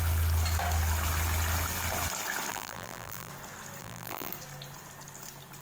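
Curry bubbling at a simmer in an open pan, over a steady low hum for the first two seconds, with a light knock about a second in. The sound fades to near silence after about three seconds.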